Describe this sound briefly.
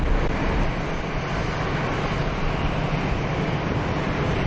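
Wind buffeting the microphone in gusts over a steady distant rumble of airport noise.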